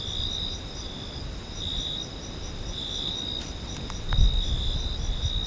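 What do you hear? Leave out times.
Night insect chorus of crickets chirping: a steady, rhythmic high-pitched chirping.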